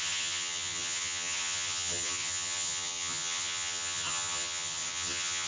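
Egg-coated eggplant slices sizzling steadily in hot oil in a frying pan, with a few light taps and scrapes of the spatula against the pan as the slices are flipped.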